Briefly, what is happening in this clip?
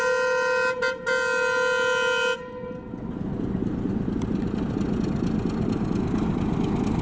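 Diesel locomotive approaching, its engine rumble growing steadily louder.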